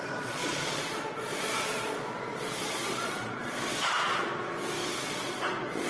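Rhythmic hissing breaths, about one a second, during heavy barbell hack squat reps. One loud, short burst comes about four seconds in, and a light knock follows near the end.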